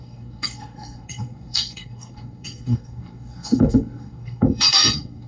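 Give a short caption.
Cutlery clinking and tapping against dishes: irregular light clinks and knocks.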